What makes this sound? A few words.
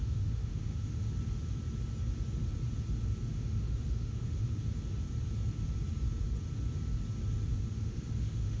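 rumble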